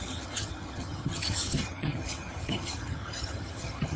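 About seven sharp, irregularly spaced clicks and taps from someone working the computer, over a low steady hiss.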